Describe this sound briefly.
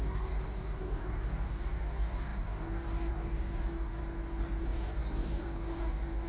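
Low, steady drone of ship and tug diesel engines during harbour manoeuvres.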